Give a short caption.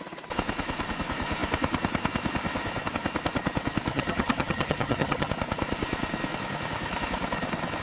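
CH-53K King Stallion heavy helicopter's turboshaft engines and rotor running up after engine start. A steady turbine whine comes first.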